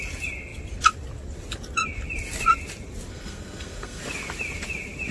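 A songbird singing in the woods at dawn: short phrases of about four whistled notes, each slurring downward, repeated roughly every two seconds. Two short, sharp clicks come about a second in and near the middle.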